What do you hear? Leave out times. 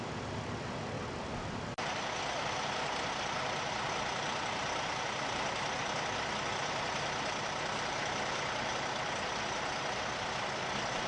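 Engines of a line of tow trucks idling and running, a steady heavy engine noise whose level changes abruptly several times.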